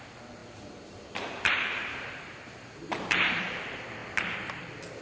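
Carom billiard balls clicking, several sharp knocks in pairs and singles, each of the louder ones followed by a fading ring of reverberation.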